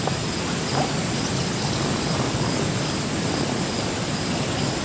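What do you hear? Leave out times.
Insects trilling steadily: a high continuous whine with a fainter repeating chirp over low outdoor background noise.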